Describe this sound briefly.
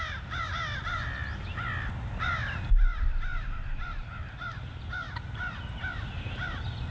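Many birds calling continuously, short calls overlapping one another.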